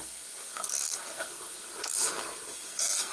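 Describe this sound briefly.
Hand wrench unscrewing the flywheel nut on a 49cc two-stroke pocket bike engine, the flywheel held by a screwdriver.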